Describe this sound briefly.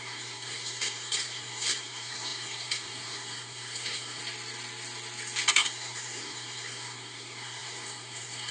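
Vibratory bowl feeder running with a steady low hum, its vibrating bowl rattling wooden Scrabble tiles along the spiral track in a continuous light chatter.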